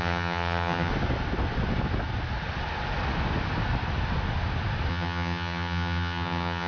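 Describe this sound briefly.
Steady rush of wind across the microphone mixed with the roar of longboard wheels rolling on asphalt, at downhill speeds of roughly 55 to 80 km/h.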